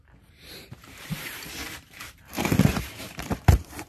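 Cardboard cartons being handled and shifted, with scraping and rustling of cardboard and packing tape. There is a single sharp knock about three-quarters of the way through, as a carton is set down.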